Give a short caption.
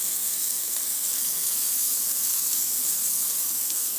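Garden hose spray hitting a metal gas grill, a steady hiss with water splashing and running off the lid and panels.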